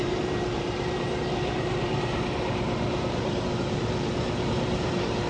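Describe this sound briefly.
Diesel-electric freight locomotives approaching at the head of a train of grain wagons. The engines run with a steady hum and grow gradually louder as the train draws near.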